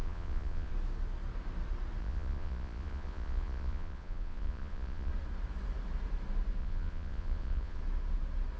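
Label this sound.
ship engine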